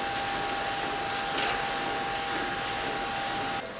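A steady high-pitched hum over a hiss, with a short metallic clink about a second in; the hum and hiss drop away a little before the end. No engine is running.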